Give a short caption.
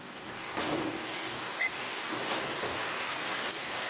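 Corn tortilla wedges deep-frying in a commercial fryer.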